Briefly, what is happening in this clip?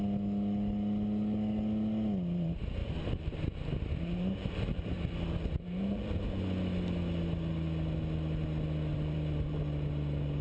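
Exhaust of a BMW Z4 sDrive30i (E89) 3.0-litre straight-six, heard right at the twin tailpipes while driving. The note climbs slowly under acceleration and falls sharply at each upshift, several times, over steady tyre and road noise.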